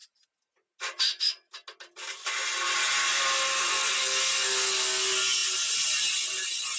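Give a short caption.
A few clicks and short spurts.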